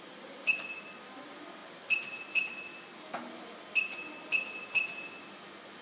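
Parcel locker keypad beeping as keys are pressed: six short high beeps at uneven intervals, with one dull tap about midway.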